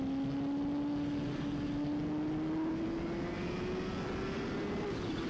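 Kawasaki Ninja H2's supercharged inline-four engine pulling hard in third gear, its pitch climbing steadily for about five seconds before the throttle eases and the pitch drops, over heavy wind rush.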